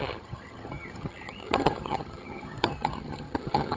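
Inline skates on an asphalt path: scattered sharp clicks and knocks from the wheels and boots over faint rolling noise as a beginner gets up and starts to skate.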